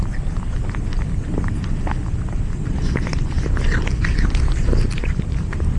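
Orange tabby cat chewing a snack: a run of small sharp mouth clicks, thickest around the middle.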